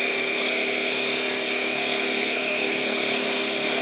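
Portable electric tire-inflator air compressor running steadily at full, even level, pumping air into a motorcycle tire's inner tube to seat the tire beads on the rim.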